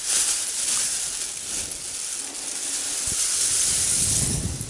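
Tall grass rustling as a hand pushes through it and grabs a small fish lying in it, with a low rumble on the microphone about four seconds in.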